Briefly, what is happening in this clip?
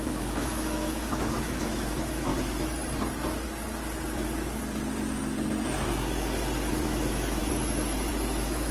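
Kobelko SK200 excavator's diesel engine running steadily, heard close to the open engine bay.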